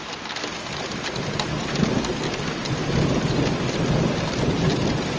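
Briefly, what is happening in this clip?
Thunder rolling from an intra-cloud lightning flash about 3 km away.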